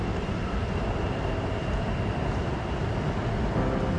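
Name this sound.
traffic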